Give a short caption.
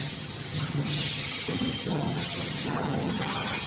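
Air-driven 3D panel wire-mesh welding machine running its cycle.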